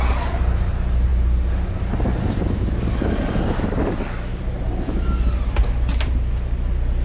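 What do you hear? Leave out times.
Small passenger ferry's engine running with a steady low hum, heard from the open deck, with patches of rushing noise over it now and then.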